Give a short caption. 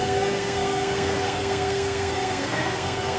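Steady store ambience: a constant rumbling noise with a faint held tone running through it.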